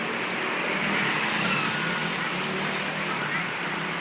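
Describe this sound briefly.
Heavy rain pouring down on a flooded street as a steady, dense hiss.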